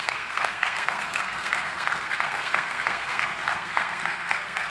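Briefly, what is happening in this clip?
Audience applauding.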